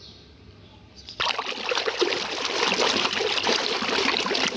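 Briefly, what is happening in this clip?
Water splashing and sloshing in a plastic tub as a hand swishes a muddy plastic toy through it to wash the mud off.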